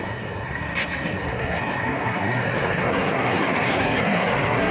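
A passing motor vehicle's engine and road noise, growing steadily louder as it draws near. A single short click about a second in.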